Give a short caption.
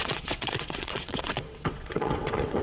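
T-34-85 tank driving, its engine running and its tracks clattering rapidly.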